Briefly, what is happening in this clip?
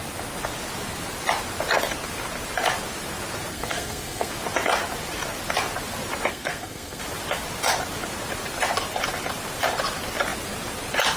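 A hand tool scraping over the hardened CA-glued break of a carbon fibre model-plane fuselage, smoothing the bumps.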